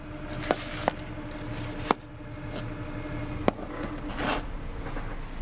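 Small steel lathe accessories handled on a table: about five sharp clicks and knocks of metal parts being picked up and set down, then a short rustle, over a steady low hum.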